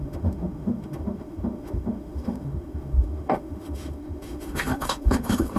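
Small handling clicks and taps of a small terracotta saucer and a glue tube being worked with the hands. There is a single sharp click about three seconds in, then a quick run of clicks and taps near the end.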